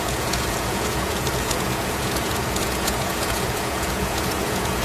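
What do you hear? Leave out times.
Salted fish fillets sizzling on aluminium foil in a metal pan: a steady hiss with scattered small crackles and pops, over a faint steady hum.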